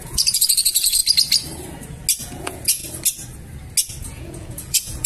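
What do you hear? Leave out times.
Fischer's lovebirds giving short, sharp, high-pitched chirps at irregular intervals.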